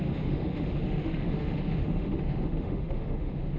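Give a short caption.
Steady, loud rumbling noise of a mountain bike being ridden on a trail: wind buffeting the camera microphone together with the tyres rolling over the ground.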